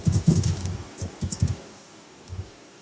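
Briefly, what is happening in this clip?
Typing on a computer keyboard.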